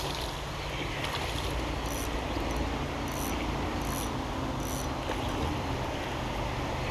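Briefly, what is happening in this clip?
Water sloshing and splashing as a hooked fish thrashes at the surface beside the bank, over a steady low rumble.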